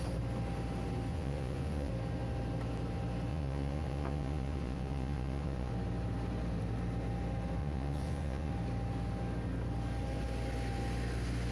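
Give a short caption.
Diesel engine of a Hitachi Zaxis 130 amphibious excavator running steadily under work, a constant low drone with a few faint clicks.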